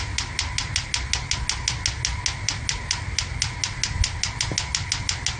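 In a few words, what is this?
barbecue igniter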